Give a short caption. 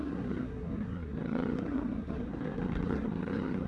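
Yamaha Ténéré 700 Extreme's parallel-twin engine running at low, varying revs off-road, with clattering and scraping from the rough, stony track.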